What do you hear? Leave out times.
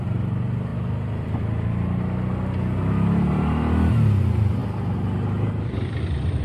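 Motorcycle engine of a tricycle (motorcycle with an enclosed sidecar) running on the move, heard from inside the sidecar cab.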